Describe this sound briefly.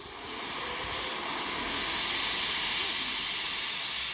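LMS Royal Scot class steam locomotive 46100 blowing off steam with a loud steady hiss from its safety valves.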